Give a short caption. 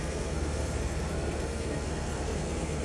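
An engine on board the fishing boat, running steadily with a constant low hum that does not rev up or down.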